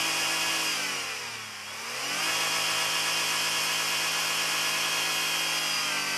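2002 Toyota Avalon's V6 engine revved in park. The pitch climbs, sags for a moment about one and a half seconds in, then rises again and is held steady at high revs.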